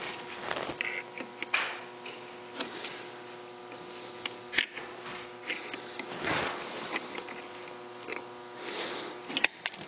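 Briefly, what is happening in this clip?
Light metal clicks, taps and scraping from a hand tool working at a cross pin among the gears and shafts of a Monarch 12CK lathe's gearbox, over a steady hum.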